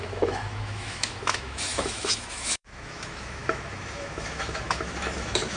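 Scattered light clicks and taps of plastic stand-fan parts being handled and fitted together, over a faint low room hum, with a brief dropout about three seconds in.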